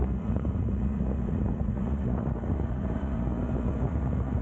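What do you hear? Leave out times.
Yamaha MT motorcycle engine and exhaust running under steady throttle at cruising speed.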